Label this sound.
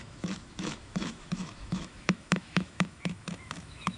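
tapping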